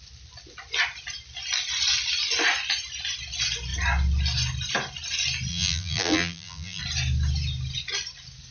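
Wooden spatula stirring and scraping fried rice around a frying pan, with repeated small clicks and taps against the pan and one louder knock about five and a half seconds in.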